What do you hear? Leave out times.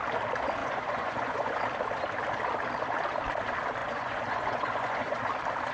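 Steady trickling, running water of a stream.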